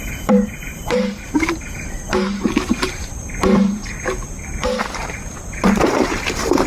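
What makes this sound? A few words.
machete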